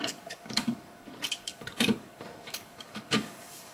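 Small die-cast metal toy cars being set down and nudged into place on a wooden tabletop: a scattered series of light clicks and taps, roughly half a second apart.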